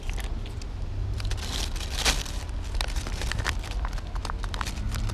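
Aluminium foil crinkling and crackling as it is opened out on the ground, and a plastic food pouch rustling as wet cat food is squeezed from it, over a low steady rumble.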